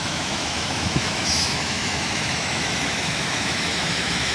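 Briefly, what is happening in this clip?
Running water of a mountain stream, a steady rush.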